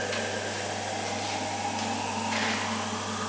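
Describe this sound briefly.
A steady electrical hum.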